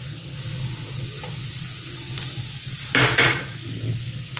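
Semolina sizzling softly in hot ghee as it is poured into the pan and stirred with a spatula, with a few light clicks and one louder scrape of the spatula about three seconds in.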